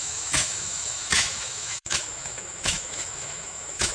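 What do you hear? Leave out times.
Wood being chopped with a blade.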